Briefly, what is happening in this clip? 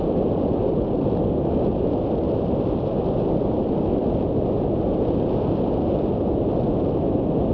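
Steady wind noise from the airflow of flight rushing over the microphone of a camera mounted on a hang glider's wing, a constant low rumble with no let-up.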